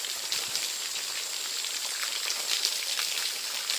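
Water falling from a split-bamboo spout and splashing over a person's head and body onto the ground: a steady spattering hiss with many small splashes.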